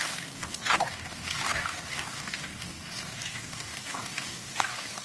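A person's legs wading through shallow paddy water, sloshing and splashing in uneven strokes: the loudest splashes come at the start and about a second in, with another near the end.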